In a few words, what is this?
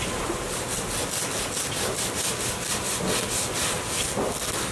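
nail file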